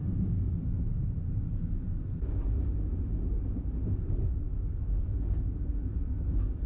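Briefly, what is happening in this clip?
Passenger train running, heard from inside the carriage: a steady low rumble with a few faint clicks.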